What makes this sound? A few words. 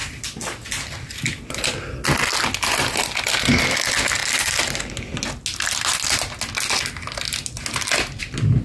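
plastic bag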